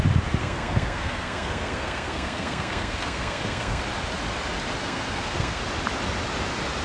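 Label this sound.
waterfall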